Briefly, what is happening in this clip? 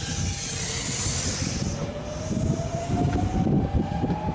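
Nankai electric commuter train moving past a station platform: a steady rumble of wheels on the rails.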